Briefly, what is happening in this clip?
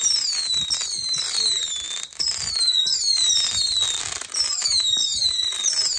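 Whistling fireworks going off in a rapid string.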